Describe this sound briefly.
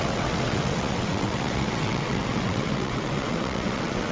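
Ocean surf: waves breaking and washing in a steady rush of noise that slowly swells and eases.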